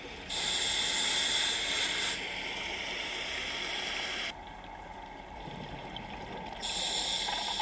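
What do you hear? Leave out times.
Underwater ambience picked up through a dive camera's housing: a steady rush of water noise.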